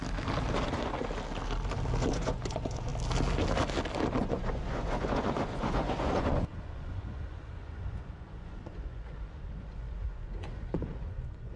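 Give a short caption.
Jeep driving slowly over a rocky dirt trail: engine rumble with uneven surges of tyres crunching and grinding over rock and gravel.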